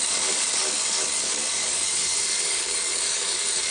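Cordless electric ratchet running steadily as it spins out a bolt, then cutting off suddenly just after the four-second mark.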